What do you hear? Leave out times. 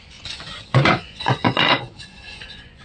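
Wooden hive-frame parts being handled and set into a wooden assembly jig: a string of sharp wooden knocks and clatters.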